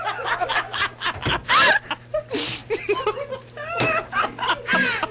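Radio hosts laughing on air in the studio, in a string of short bursts of laughter with few or no words.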